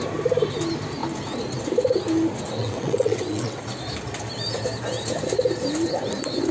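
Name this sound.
pigeon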